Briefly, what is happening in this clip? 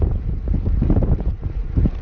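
Mountain bike rolling fast over a gravel fire-road, recorded on a GoPro Hero 5 Session action camera: wind buffeting the microphone, tyre noise and frequent rattles and knocks from the bike over rough ground.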